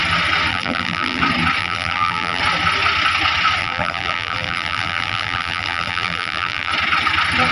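Ghazi 65 hp tractor's diesel engine running with a steady, rapid rhythmic clatter, hitched to a loaded trolley. A single sharp knock about a second in.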